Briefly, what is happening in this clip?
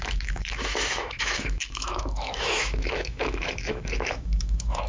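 Close-miked crunching and chewing of sauce-coated Korean fried chicken (yangnyeom chicken), with bite after bite of crackling crust in quick succession. A steady low hum runs underneath.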